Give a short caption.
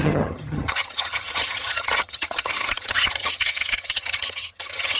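A cardboard shipping box being opened by hand: dense crackling and scraping of cardboard flaps and packing.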